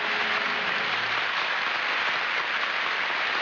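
Studio audience applauding steadily. A faint held tone fades out about a second in.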